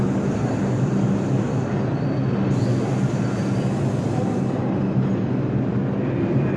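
R142 New York City subway train running, a loud steady rumble of wheels on rail with a low motor hum.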